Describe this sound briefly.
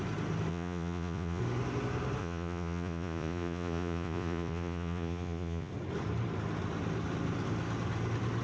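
A heavy truck's diesel engine running under way, heard from inside the cab, its pitch rising and falling with engine speed.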